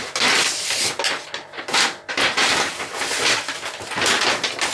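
Brown paper shopping bag and plastic wrapping rustling and crinkling as they are handled and items are pulled out, a continuous run of irregular crackles and swishes.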